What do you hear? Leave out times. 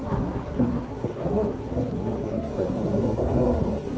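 Thunder.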